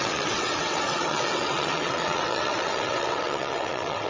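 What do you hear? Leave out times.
Boeing 737-200 freighter's Pratt & Whitney JT8D jet engines as it lands and rolls down the runway.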